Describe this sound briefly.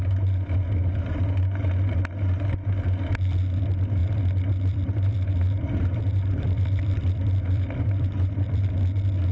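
Loud, steady low rumble of wind and road vibration picked up by a seat-post-mounted GoPro Hero 2 on a moving bicycle.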